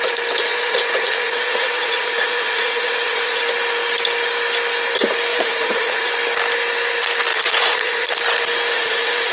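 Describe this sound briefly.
Hand food prep in a kitchen: a run of quick, rhythmic scraping strokes, like a knife or grater working through fruit.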